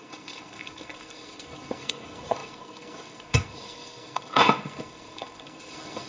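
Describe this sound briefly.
Tableware being handled while eating.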